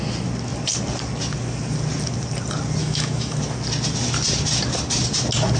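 Someone biting and chewing candy close to the microphone: scattered sharp clicks and crunches, coming more often in the last two seconds.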